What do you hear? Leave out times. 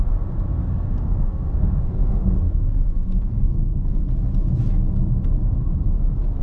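Cabin noise in a DS7 Crossback 2.0 BlueHDi 180 four-cylinder diesel SUV slowing from about 158 km/h: steady road rumble with wind hiss and a low engine hum.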